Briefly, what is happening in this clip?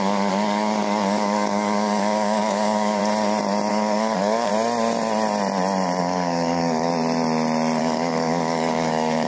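68cc mini weeder's small petrol engine running hard as its rotary tines churn through dry soil.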